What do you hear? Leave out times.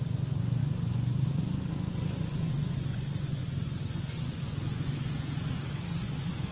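Outdoor ambience.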